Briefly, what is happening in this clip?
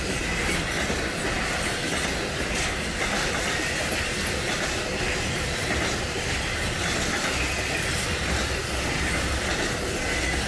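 Freight train cars rolling steadily past, wheels clattering over the rails.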